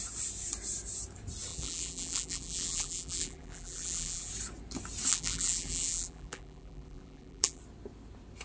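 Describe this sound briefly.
Hands rubbing and smoothing a sheet of paper pressed onto an inked mat: a run of soft, hissing strokes of palm on paper.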